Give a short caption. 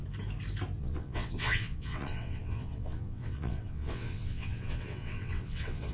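Close-up eating sounds: sauce-covered grilled chicken being torn apart by hand, chewed, and fingers licked, heard as scattered short wet clicks and smacks, two of them louder. A steady low hum runs underneath.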